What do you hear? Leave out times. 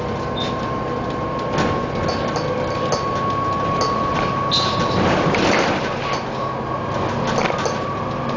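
Double-decker bus heard from inside its upper deck, running along the road with a drivetrain whine that rises slowly in pitch as it gathers speed, over rattles and knocks from the body.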